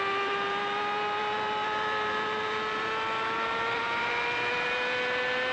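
2018 Yamaha R6 inline-four with an Akrapovic full-system exhaust, pulling hard at high revs; its loud exhaust note climbs slowly and steadily in pitch.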